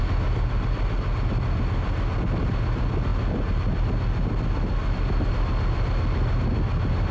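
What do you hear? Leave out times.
A boat's engine droning steadily under way, over a constant rush of wind and water, with a thin steady high whine on top.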